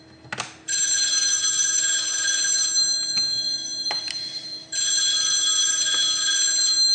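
A phone ringing: two rings of about two seconds each, the first starting about a second in and the second about five seconds in. A few light clicks sound between them.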